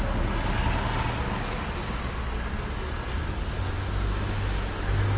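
Steady low rumble of street traffic, with a single sharp click near the end.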